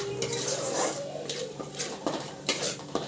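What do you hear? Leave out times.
Wooden spatula scraping and knocking irregularly against a kadai while stirring and frying a thick masala paste, with a light sizzle and a steady low hum underneath. This is the bhuna stage, where the masala is fried until the oil separates.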